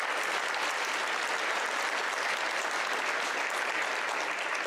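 Large audience of children and adults applauding, dense steady clapping.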